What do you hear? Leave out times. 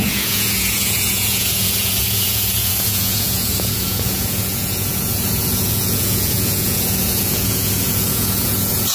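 Carpet extractor's vacuum sucking flood water out of wet carpet through a flat plate extraction tool and hose: a steady hissing rush over a low motor hum.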